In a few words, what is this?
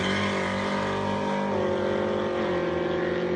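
race car engine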